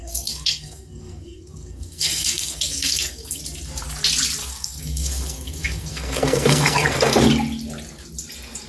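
Running water splashing as a dog is bathed, starting about one and a half seconds in after a few light clicks, with a louder thump a little before the end.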